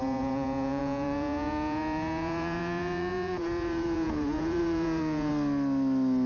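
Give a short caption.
A 2009 Kawasaki ZX6R's 600 cc inline-four engine at high race revs, heard from a camera on the bike.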